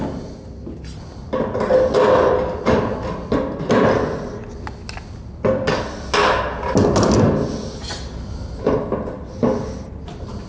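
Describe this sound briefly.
Aviation snips cutting through thin painted sheet-metal roofing trim.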